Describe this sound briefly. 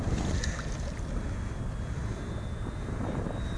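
Steady wind buffeting the microphone, a low rumble with no break.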